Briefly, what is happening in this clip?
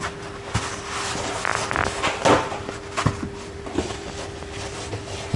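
Handling noise from a plastic squeeze bottle of cooktop cleaner over a glass-ceramic cooktop: scattered knocks and taps.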